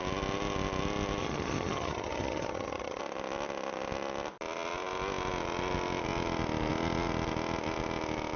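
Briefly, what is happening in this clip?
NR-200 miniature water-cooled two-cylinder four-stroke gasoline engine running hard with a high, buzzing weed-whacker note. Its pitch rises and falls several times as it is revved up and down.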